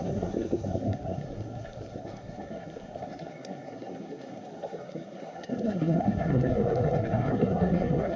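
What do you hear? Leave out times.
Underwater sound from a diving camera.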